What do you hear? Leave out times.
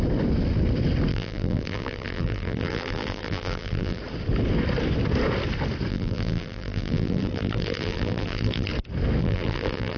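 Wind buffeting the microphone on a mountain bike descending fast, with the tyres rumbling over a leaf-covered dirt trail and occasional sharp clicks and rattles from the bike. The rumble swells and eases with the terrain.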